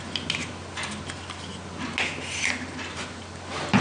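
Scattered light clicks and taps from the plastic toy capsule of a Kinder Surprise egg and its folded paper leaflet being handled. A louder, longer handling noise comes near the end.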